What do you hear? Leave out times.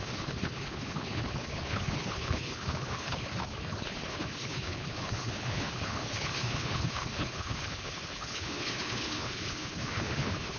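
Motorboat running fast through river rapids: rushing water and spray splashing against the hull, with wind buffeting the microphone.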